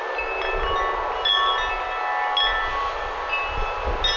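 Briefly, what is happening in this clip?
Chimes ringing in irregular, scattered strikes at many different pitches over a steady rushing noise.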